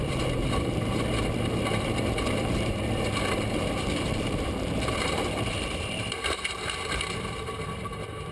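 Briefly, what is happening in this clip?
Front-engine dragster rolling with its engine idling, heard from on board with wind and rumble on the microphone.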